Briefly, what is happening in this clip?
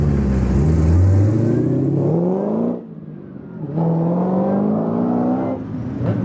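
Several classic racing sidecar outfits accelerating away one after another, their engines revving up through the gears in overlapping rising runs that drop back at each gear change.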